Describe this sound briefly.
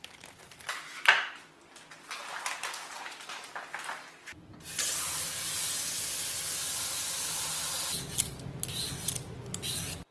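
Cold water from a kitchen tap running into a stainless steel bowl over a vacuum-sealed pack of frozen beef.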